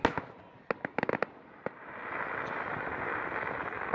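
Aerial fireworks shells bursting: a string of sharp bangs, several in quick succession, over the first two seconds. About two seconds of dense, continuous crackling follow, with a couple more bangs near the end.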